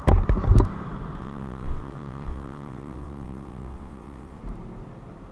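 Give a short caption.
Honda Super Cub's four-stroke single-cylinder engine running at a steady low idle.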